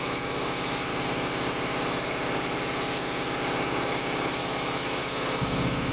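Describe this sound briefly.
Wood chipper driven by a single-cylinder diesel engine, running steadily under power.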